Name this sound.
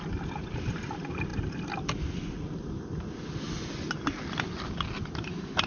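pouring water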